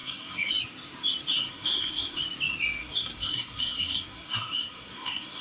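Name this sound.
chick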